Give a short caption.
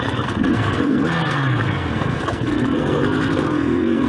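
KTM 250 enduro motorcycle engine heard up close, running at low speed with the throttle repeatedly opened and closed, so the revs rise and fall, as the bike is worked over rocks in a creek bed.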